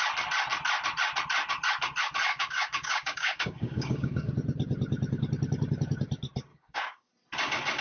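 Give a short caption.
Honda Shadow Spirit 750's V-twin engine cranked by its electric starter on full choke.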